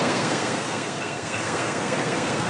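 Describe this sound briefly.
Steady rush of wind and water with no speech.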